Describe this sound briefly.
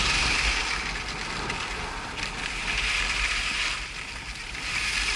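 Skis carving down hard-packed groomed snow.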